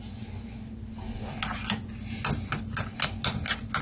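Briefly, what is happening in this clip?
Metal spoon clinking and scraping against a ceramic cup while stirring a thick horseradish sauce.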